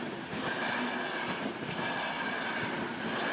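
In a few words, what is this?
train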